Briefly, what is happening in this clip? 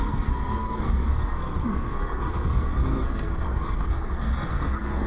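Go-kart engine running at racing speed, its pitch rising and falling in long sweeps as the throttle is opened on the straights and eased for the corners, with a constant low rumble underneath.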